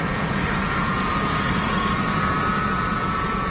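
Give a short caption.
A steady rushing drone with a low hum and a few thin whining tones that slowly fall in pitch.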